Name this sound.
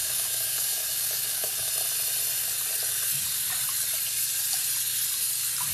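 faucet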